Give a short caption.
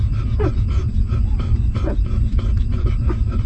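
Mother dog panting steadily while her newborn puppies nurse, with many small irregular wet clicks of the puppies suckling, over a low steady rumble.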